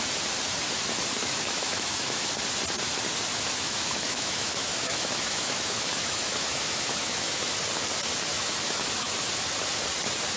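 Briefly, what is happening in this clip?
Heavy downpour with floodwater running across a paved walking path, making a dense, steady rushing hiss with no let-up.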